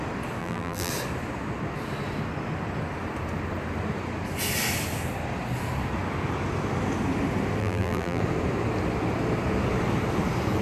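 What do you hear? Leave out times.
Street traffic dominated by New York City buses, their engines running as they pull through the intersection.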